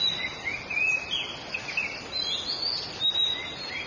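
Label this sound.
birds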